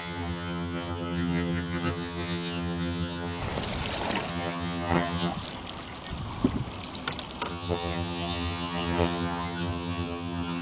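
Wind buffeting the microphone over a low boat rumble, with scattered sharp clicks and knocks from handling the fishing rod and gear. A faint steady hum comes in about halfway through.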